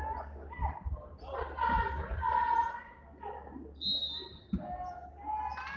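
Basketball bouncing on a hardwood gym floor while voices shout and chant in the echoing hall. A referee's whistle blows briefly about four seconds in.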